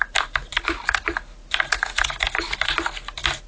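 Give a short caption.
Steady fast typing on a custom 60% mechanical keyboard fitted with Gateron Ink V2 linear switches lubed with Krytox 205g0, a polycarbonate plate and GMK keycaps, with a few short pauses.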